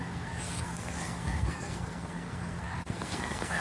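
A distant flock of snow geese and Canada geese honking faintly, with many small calls overlapping throughout.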